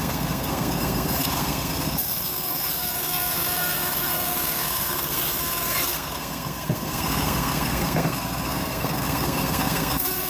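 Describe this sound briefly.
Homemade bandsaw mill running steadily while its blade rips timber planks lengthwise, a constant mechanical drone under a high cutting hiss. The hiss drops away briefly a few times, between passes of the board.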